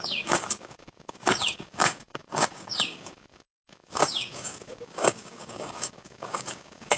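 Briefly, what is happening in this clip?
Knife tapping and cutting through onions against a stainless steel plate.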